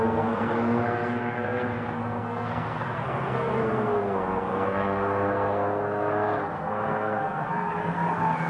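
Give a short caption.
Several track-day cars driven hard through a circuit corner one after another, their engines and exhausts rising and falling in pitch as they brake and accelerate.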